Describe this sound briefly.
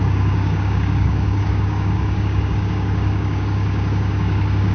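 Tractor diesel engine running steadily while driving the hydraulic crane that stands a concrete pole upright.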